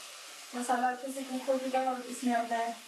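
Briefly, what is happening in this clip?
Thick masala gravy sizzling in a pot as a spoon stirs it.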